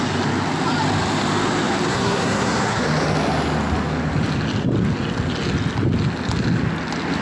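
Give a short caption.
Steady rushing noise of wind on the phone's microphone while walking along a street.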